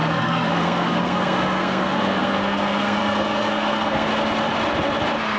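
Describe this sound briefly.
Suzuki Swift Sport's 1.6-litre four-cylinder engine pulling hard through the gears.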